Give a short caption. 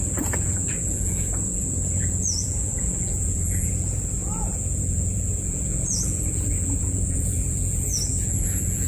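Rural outdoor ambience: a steady high insect drone.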